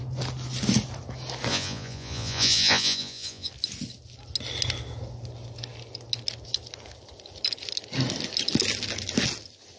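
Metal clinking and jangling in loud bursts, about two and a half seconds in and again near the end, over a low steady hum that fades out about seven and a half seconds in.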